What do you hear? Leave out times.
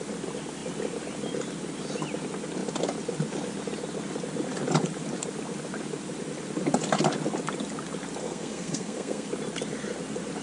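Water splashing and lapping around a fishing kayak.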